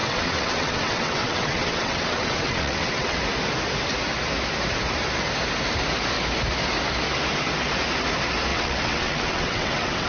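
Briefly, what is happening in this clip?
Heavy tropical rain pouring steadily, a dense even hiss, with a low gusty rumble of wind swelling at times.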